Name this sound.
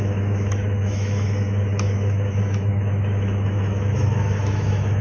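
speaker hum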